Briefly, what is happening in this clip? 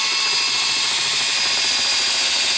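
DeWalt cordless drill with a paddle mixer bit running steadily with a high motor whine, churning a slurry of food waste, manure and water.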